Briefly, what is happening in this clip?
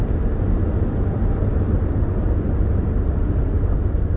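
Car driving on a city street: a steady low rumble of engine and tyres on the road.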